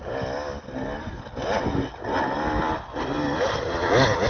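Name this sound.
motorcycle engine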